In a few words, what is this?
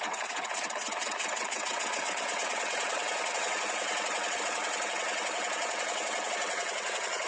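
model engine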